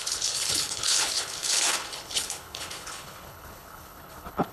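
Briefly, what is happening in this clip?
Foil wrapper of a Panini Mosaic soccer card pack being torn open and crinkled.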